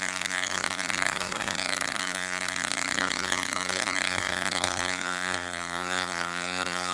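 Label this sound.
dirt bike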